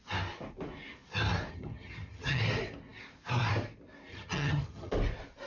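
A man's heavy, gasping breaths, about one a second, from the exertion of a long set of burpees with push-ups.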